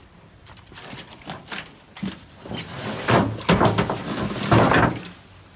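Rustling and knocking as a tarp sail and gear are handled on an aluminium canoe: a run of irregular scuffs and bumps, loudest from about three to five seconds in.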